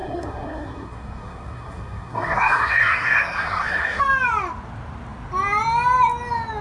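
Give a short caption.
Cats yowling at each other in a face-off.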